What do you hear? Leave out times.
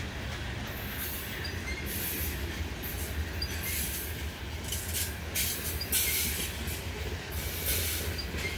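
CN mixed freight train rolling past.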